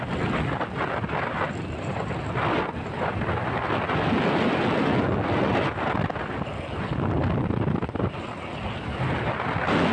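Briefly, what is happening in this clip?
Wind rushing over a phone's microphone on a moving motorcycle, a loud rumbling noise that swells and eases several times, with the ride's vehicle noise underneath.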